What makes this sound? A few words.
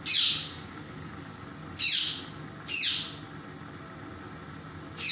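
bird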